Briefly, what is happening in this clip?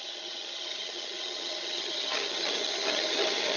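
EF210 electric freight locomotive passing close by.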